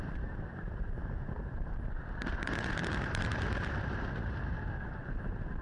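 Aerial fireworks going off: a low rumble of shell bursts, with a quick run of sharp crackling pops from about two to three seconds in. Wind buffets the microphone throughout.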